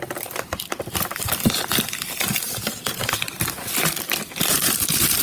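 Clear plastic shrink-wrap being torn and peeled off a Pokémon card tin, crinkling and crackling irregularly, with a louder burst of tearing crinkle near the end.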